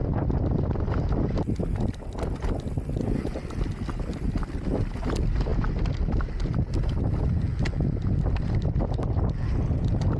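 Wind buffeting the microphone of a camera riding on a mountain bike, with a busy clatter of quick knocks and clicks from the bike and its tyres on rough trail.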